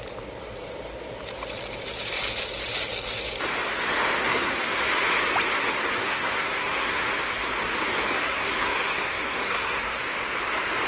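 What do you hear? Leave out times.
Steady rushing of sea surf.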